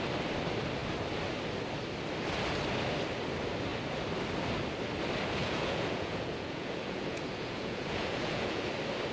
Storm Outside Metal-Framed Window
This is a field recording of a storm howling beyond the large metal window of a five storey building.
wind, window